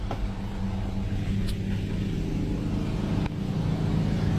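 A steady low mechanical hum, like a running motor, with a couple of faint ticks.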